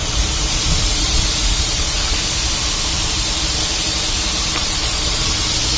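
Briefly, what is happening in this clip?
Fish-counter misting nozzles spraying fine water mist over the display.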